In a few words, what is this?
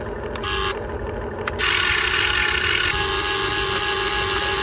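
RC truck motor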